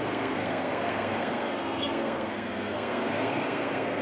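Four-wheel-drive engine working hard in low range, towing an off-road caravan through very soft sand. Its revs rise and fall steadily against the churn of the tyres in the sand.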